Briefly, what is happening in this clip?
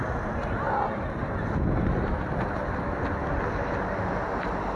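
Indistinct chatter of a group of people with cars passing on a street.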